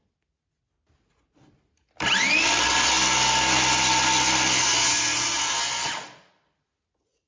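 Porter-Cable 20V cordless circular saw spinning up with a rising whine about two seconds in, then running steadily as it is pushed through a small piece of wood on a Kreg Cross-Cut Station, stopping about four seconds later.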